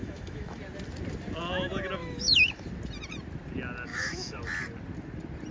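Crows cawing several times over a steady low rumble of wind and water, with a sharp, high squeal that swoops down in pitch about two seconds in as the loudest call.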